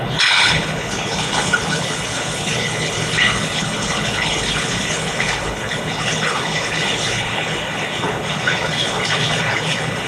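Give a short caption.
A few short clinks and clatters of dishes and utensils over a steady background noise.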